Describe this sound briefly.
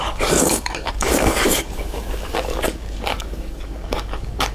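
Close-up chewing and crunching of a mouthful of spicy hot pot noodles and toppings, many short wet mouth clicks.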